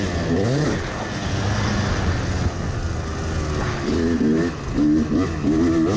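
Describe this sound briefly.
Yamaha 250 two-stroke dirt bike engine revving up and down, rising and falling in pitch again and again as the rider works the throttle around the motocross track.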